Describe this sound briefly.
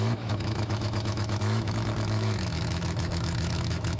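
Holden grey-motor straight-six in a front-engined dragster, running steadily as the car rolls along, its note rising slowly.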